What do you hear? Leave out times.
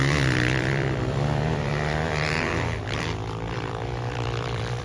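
Motocross bikes racing on a soft sand track, their engines revving up and down repeatedly as the riders power through the whoops.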